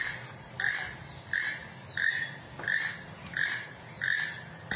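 Keel-billed toucan calling: a short, frog-like croaking note repeated at a steady pace, about three calls every two seconds.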